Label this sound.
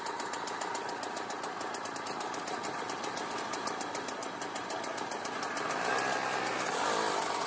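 moped engine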